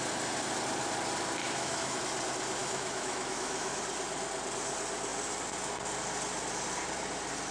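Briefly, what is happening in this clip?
Wheel loader's diesel engine running under load as it scoops and carries peat briquettes.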